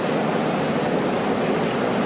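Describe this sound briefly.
Whitewater rapids of a swollen rocky stream rushing over boulders and ledges: a loud, steady rush of water.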